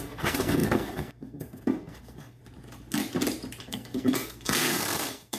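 Small cardboard shipping boxes and packaging handled by hand while being packed: scratchy rustling and scraping, once for about a second at the start and again for about two and a half seconds in the second half.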